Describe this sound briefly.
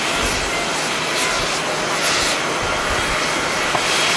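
Twin-engine jet airliner landing and rolling out along the runway, its engines giving a steady rushing roar that brightens briefly a few times.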